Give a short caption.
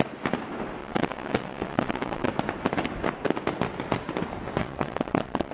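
Aerial firework shells bursting over the sea in rapid, irregular succession: many sharp bangs and crackles overlapping one another.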